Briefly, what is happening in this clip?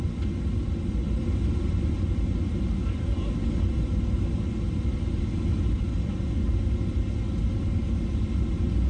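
Steady low rumble inside the cabin of a Boeing 777-300ER on final approach: GE90 engine and airflow noise heard from a window seat over the wing, with a faint steady hum.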